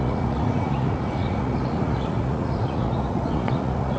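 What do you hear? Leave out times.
Steady low outdoor rumble of distant traffic and wind.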